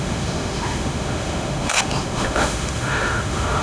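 A single camera shutter click about two seconds in, over a faint outdoor background.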